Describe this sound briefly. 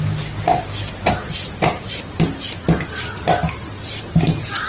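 Knife cutting a slice of ripe papaya into small pieces over a steel mixer-grinder jar, as the pieces drop into it.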